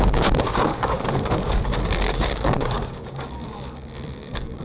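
A car crash heard from the dashcam inside the crashing car: a loud impact right at the start, then about three seconds of crunching and knocking as the windshield cracks. It eases into a quieter steady noise, with one sharp knock near the end.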